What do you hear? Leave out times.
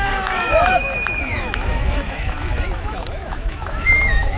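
Spectators and players shouting and cheering, many voices overlapping, after a try in a rugby league match.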